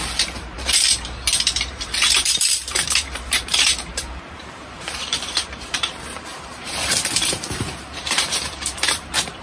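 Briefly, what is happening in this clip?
Irregular clicks and rustling from handling a Helinox folding camp chair: its aluminium poles knocking and clicking together, its fabric rustling, and pebbles shifting underneath.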